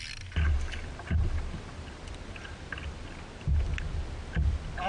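Choppy water slapping against a kayak's hull, several dull thumps at uneven intervals, with a sharp click about four seconds in.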